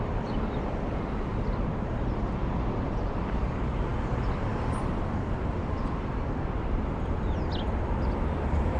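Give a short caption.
City street traffic noise.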